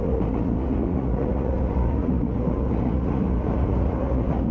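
Running sound recorded inside a JR West 201 series electric train car, the motor car MoHa 200-247: a steady rumble of the wheels on the rails and the running gear as the train moves along the line.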